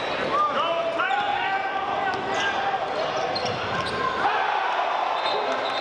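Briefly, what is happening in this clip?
Basketball game sound in a gym: a ball bouncing on the court amid many crowd voices and shouts.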